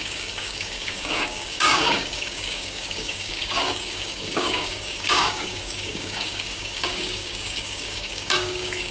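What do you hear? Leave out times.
Spatula stirring a thick rice-flour sauce in a metal wok, with irregular sharp scrapes and knocks against the pan over a steady low hiss. The sauce is kept stirring so the rice flour does not go lumpy.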